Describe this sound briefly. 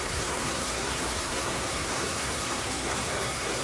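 Heavy rain falling steadily.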